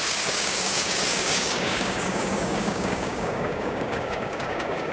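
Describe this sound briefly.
Steam locomotive working hard as it hauls a train towards and past.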